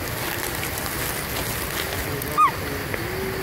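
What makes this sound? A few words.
monkey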